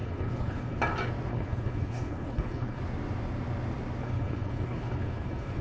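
Steady low drone of a commercial kitchen, from the gas range's open burners and the exhaust ventilation, with a short metallic clank about half a second in and a fainter click a second later.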